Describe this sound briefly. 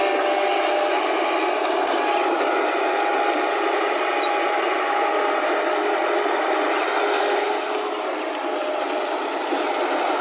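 JCB tracked excavator's diesel engine running steadily as the machine digs and swings.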